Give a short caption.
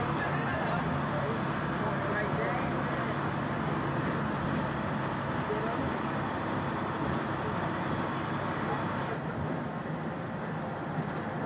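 Cabin sound of a 2006 IC CE school bus's DT466 inline-six turbo diesel running under way, a steady engine drone mixed with road noise.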